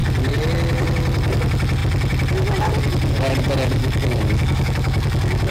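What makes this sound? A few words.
motorcycle engine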